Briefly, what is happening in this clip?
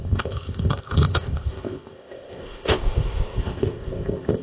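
Irregular clicks, knocks and rustles of hands handling a freshly caught speckled trout and working a lure free of its mouth on a fibreglass boat deck, over a low rumble.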